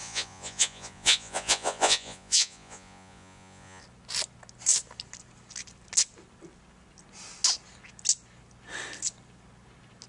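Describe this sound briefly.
A baby sucking on her own toes.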